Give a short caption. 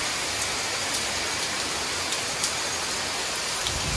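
Heavy shower of rain pouring down in a steady, dense hiss.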